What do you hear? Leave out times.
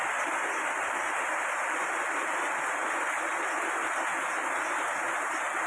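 Heavy rain falling steadily, an even hiss that holds at one level throughout.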